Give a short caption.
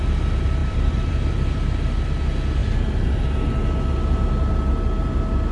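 Helicopter in flight, heard from inside the cabin.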